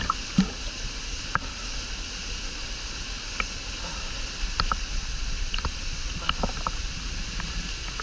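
Water lapping and splashing right at a GoPro held at the pool's surface, with scattered small splashes and drips over a steady rush of water.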